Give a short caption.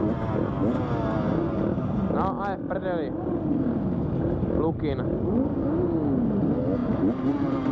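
Many motorcycle engines running together in a large slow-moving group, idling and being blipped, their pitch repeatedly rising and falling.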